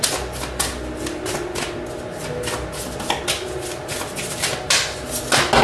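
Tarot cards being shuffled by hand: a run of quick flicks and slaps, with two louder bursts of shuffling about four and a half and five and a half seconds in.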